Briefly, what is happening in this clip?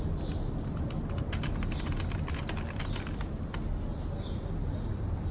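Computer keyboard typing in irregular runs of keystrokes, over birds chirping and a steady low background rumble.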